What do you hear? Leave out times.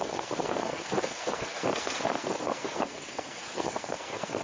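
Mountain bike ridden fast down a dry dirt trail, heard from a camera on the bike or rider: steady tyre noise over dirt and small stones, the bike rattling, with many quick knocks from bumps, and wind on the microphone.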